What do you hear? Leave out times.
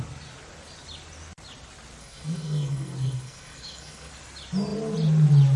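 A lion roaring.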